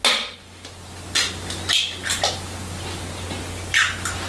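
An egg cracked sharply against the rim of a mixing bowl, then a few fainter clicks and crackles as the shell is pulled apart and the egg dropped into the bowl.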